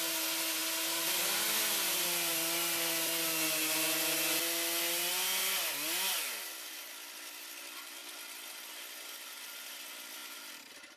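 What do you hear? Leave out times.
Stihl chainsaw in an Alaskan chainsaw mill, running at high revs under load as its ripping chain cuts lengthwise through a Douglas fir log.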